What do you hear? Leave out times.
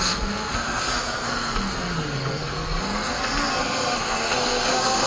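Traxxas TRX-4 Defender RC crawler's electric motor and geared drivetrain whining, the pitch rising and falling with the throttle as it crawls over rock.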